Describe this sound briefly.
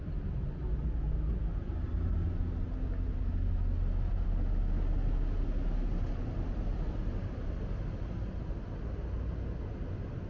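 Outdoor street ambience dominated by road traffic.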